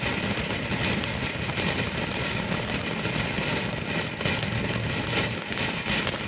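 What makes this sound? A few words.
firework fountain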